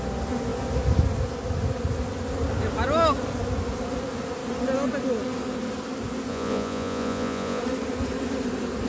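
Honeybees swarming in large numbers around open hive boxes, a dense steady buzzing, with a brief higher rising-and-falling whine about three seconds in.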